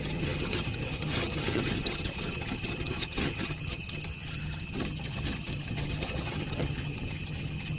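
Plastic packet crinkling and rustling in irregular crackles as it is handled, most likely the emptied tea-leaf packet.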